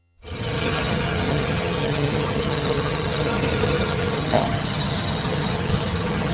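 Honeybee buzzing: a faint, steady hum that starts just under half a second in, with a brief higher blip about halfway through and a soft low thump near six seconds in.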